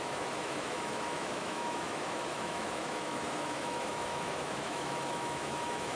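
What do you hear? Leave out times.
Sheetfed offset printing press machinery running: a loud, even, blower-like hiss with a steady high hum held above it.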